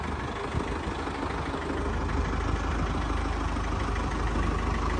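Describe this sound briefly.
Farm tractor engine running at a steady idle as the tractor is driven out.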